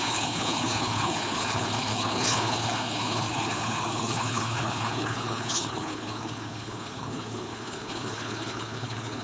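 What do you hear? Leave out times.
Heavy diesel trucks climbing a steep hill: a steady deep engine hum under road and tyre roar, fading slightly as they pass.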